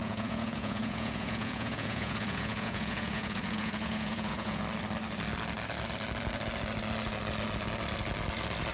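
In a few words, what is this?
motorcycle engine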